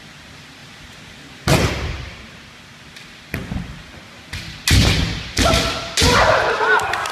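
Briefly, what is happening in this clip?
Kendo sparring: sharp cracks of bamboo shinai strikes and stamping thuds on a wooden floor, each exchange with loud shouted kiai.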